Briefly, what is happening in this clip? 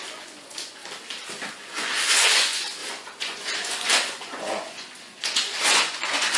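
Brown paper wrapping and packing tape being torn and crinkled off a cardboard parcel. An irregular rustling runs throughout.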